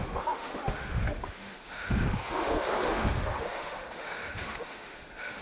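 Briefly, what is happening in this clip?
Specialized Turbo Levo electric mountain bike riding down a wet, muddy forest trail: wind buffeting the microphone and tyres rolling through mud, with frequent short knocks and rattles from the bike over bumps.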